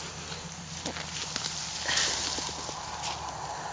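Footsteps on a wood-chip mulch path with leaves brushing, a short burst of rustling about two seconds in, over a steady low hum.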